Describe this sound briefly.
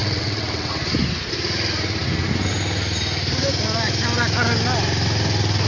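Motorcycle engine running steadily while riding, with brief dips in level.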